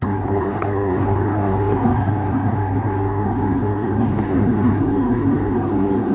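A steady low hum made of several steady tones, with a brief dropout just under half a second in.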